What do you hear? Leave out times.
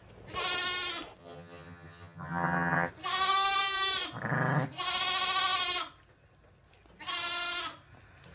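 Sheep bleating.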